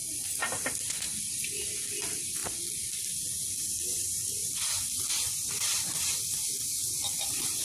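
Semolina dosa frying on a hot non-stick tawa: a steady sizzling hiss with scattered crackling pops.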